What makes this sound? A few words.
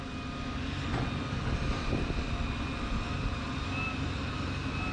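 engine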